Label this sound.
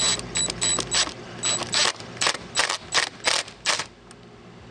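impact driver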